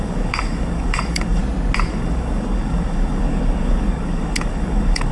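Six short, sharp computer mouse clicks, spaced irregularly over a steady low room hum: slides being selected in a presentation.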